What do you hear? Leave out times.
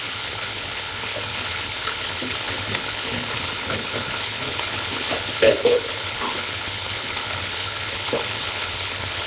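Eggplant and minced pork stir-frying in a wok: a steady sizzle, with the metal spatula scraping and clacking against the pan in short scattered clicks.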